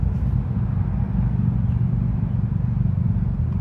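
A steady low rumble of outdoor background noise, even in level with no distinct events.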